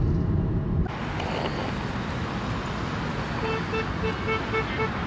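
A car horn giving a quick run of about eight short toots, starting past the middle, over steady road noise.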